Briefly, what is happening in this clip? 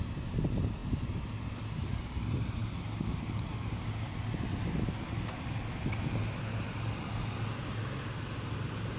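Cadillac Coupe de Ville's V8 idling steadily, with gusts of wind buffeting the microphone now and then.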